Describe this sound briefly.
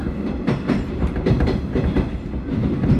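A 719 series electric train running, heard from inside the passenger cabin: a steady low rumble with irregular clacks of the wheels over rail joints.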